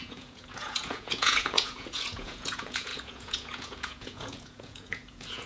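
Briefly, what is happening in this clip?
Scattered small clicks and crackles of cooked king crab legs being handled, their hard shells snipped open with kitchen scissors and the meat pulled out.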